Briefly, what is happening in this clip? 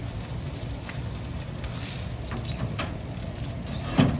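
Marinade sizzling on meat over the hot smoker: a hiss that starts suddenly and slowly dies down. A handful of sharp knocks and clicks come through it.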